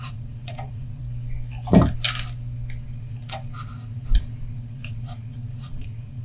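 Small clicks and scratches from hands working thread and a piece of tape on a fishing rod in a thread-wrapping jig, with a sharper click about one and a half seconds in. A steady low hum runs underneath.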